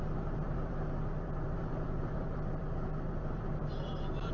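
Steady low hum of a car engine idling while stopped, picked up by the dashcam. About three and a half seconds in, a brighter, higher sound joins it.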